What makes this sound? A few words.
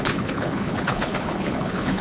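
voice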